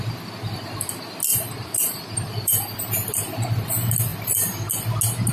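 A steel spoon clicking and scraping as it presses spice paste into a slit eggplant and scoops more from a plastic bowl: a string of irregular light clicks.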